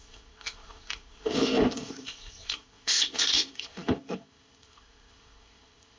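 Table and eating noises: a short crunchy rustle about one and a half seconds in, then a quick cluster of sharp clicks and knocks about three seconds in, and a few more just after, as a beer can and the fork are handled on the table.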